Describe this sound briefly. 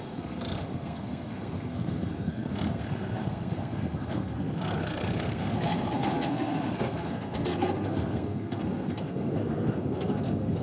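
Mahindra 575 tractor's four-cylinder diesel engine running under load while it hauls a fully loaded trolley up a dirt slope.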